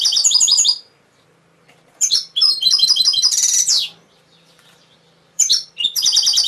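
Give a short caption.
Domestic canary singing.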